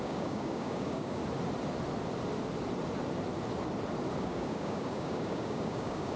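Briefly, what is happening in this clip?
Fast glacial meltwater river rushing and foaming over boulders in a rocky gorge: a steady, unbroken rush of water.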